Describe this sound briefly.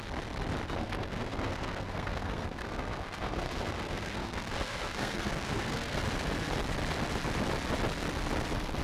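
Heavy wind buffeting on the microphone of a BMW K1200R Sport motorcycle on the move, with the bike's inline-four engine running steadily underneath.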